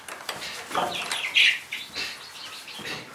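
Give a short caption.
Young chickens (chicks) peeping, mixed with sharp metal clicks and knocks from a slide latch being fitted and worked on a wooden door frame.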